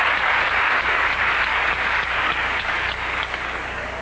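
Arena audience applauding, a dense patter of hand claps that gradually fades away toward the end.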